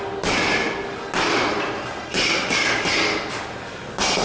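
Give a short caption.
Repeated sharp knocks and clanks, some ringing briefly.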